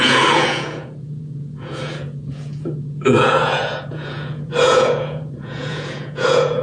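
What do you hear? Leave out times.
A young man breathing hard.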